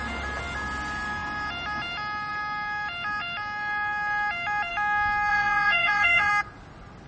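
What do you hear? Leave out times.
Ambulance's two-tone siren alternating between two pitches, growing louder as it approaches.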